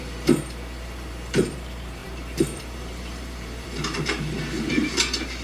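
Three sharp knocks about a second apart, then a burst of clattering and clinking as things are pushed around in a wooden drawer.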